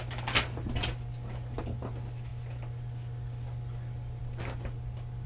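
A steady low hum with a few light clicks and rustles scattered through it, from handling the unpacked parts and instruction sheets.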